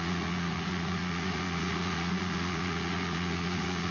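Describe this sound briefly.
Heavy diesel engine of road construction machinery running at a steady speed, a constant drone that doesn't change pitch.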